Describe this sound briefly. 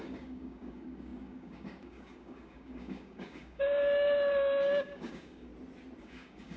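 Model steam train running along the track: a steady motor hum with light clicks.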